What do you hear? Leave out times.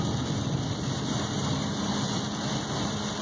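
Heavy rain beating on a car's windshield and roof, heard from inside the cabin, over the steady hum of the car's engine and tyres on the wet road.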